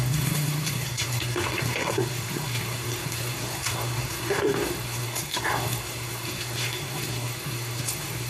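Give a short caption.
Green salsa with chicken patties bubbling in a pan over a steady low hum.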